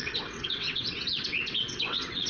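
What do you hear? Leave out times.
Small birds chirping and calling almost without pause around a fieldfare nest with gaping nestlings: many quick, high, sliding notes.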